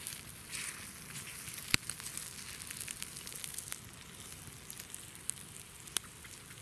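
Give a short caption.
Small wood fire crackling in a Bushbox pocket stove, with frequent sharp, irregular pops.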